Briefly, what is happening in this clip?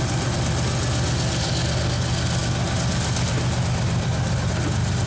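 Freight train with Union Pacific and CSX diesel locomotives passing close: a steady low diesel engine drone over the rumble of the train rolling on the rails.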